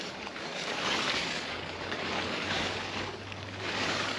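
Rustling of a camouflage tarp and dry leaf litter as it is handled and adjusted, in uneven swells about once a second.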